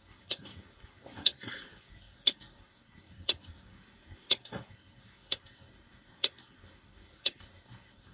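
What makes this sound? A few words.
countdown timer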